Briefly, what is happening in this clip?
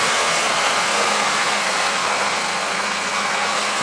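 Heavy diesel engines of a wheel loader and a semi-truck running steadily with a constant low hum as the loader tows the truck out of snow on a strap. The sound eases slightly over the last part.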